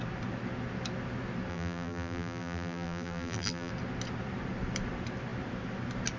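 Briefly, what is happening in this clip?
Steady hiss and low hum of room tone, with a few faint, small clicks scattered through it from a die-cast metal toy jeep being handled and turned in the fingers.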